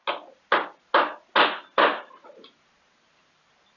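Hammering on wood: five quick blows a little under half a second apart, each louder than the last.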